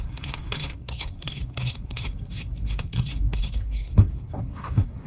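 Small screwdriver clicking and scraping against the pocket-clip screws of a folding knife as they are turned, faint and about five clicks a second, with a single knock about four seconds in.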